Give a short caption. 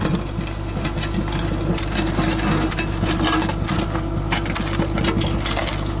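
Kubota mini excavator's diesel engine running steadily while its steel bucket scrapes and scoops stony soil from a trench, with crunching of stones and the scrape of a spade in the soil.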